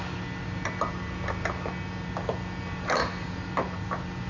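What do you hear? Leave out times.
Open-end wrench clinking on the bolts and metal C-clamp of a tonneau-cover mount as the bolts are tightened: about a dozen small, irregular metallic clicks.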